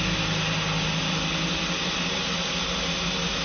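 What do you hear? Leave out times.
Indexable-insert end mills milling metal on a Swiss-type automatic lathe: a steady, loud cutting and spindle noise over a low hum.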